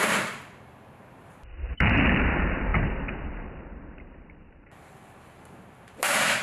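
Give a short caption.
A series of five hard impacts as a golf club strikes a full-face motorcycle helmet weighted with a sandbag. Three come as long, low booms that fade slowly, and two as short, sharp cracks with a glassy, breaking edge.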